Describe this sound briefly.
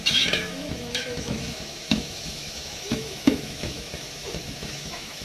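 Sliced onions frying in oil in a large aluminium pot, sizzling steadily, while a long-handled metal ladle stirs them. The ladle scrapes and knocks against the pot several times.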